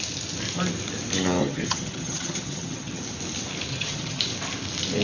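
Coconut oil sizzling in a stainless steel pan over a gas flame as small onions, curry leaves and dried chilies fry: a steady hiss with a few sharp crackles.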